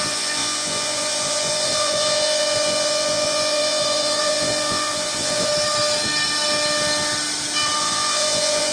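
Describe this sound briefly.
CNC router spindle running steadily, its bit carving grooves into a wooden board: a high whine with a hiss of cutting wood.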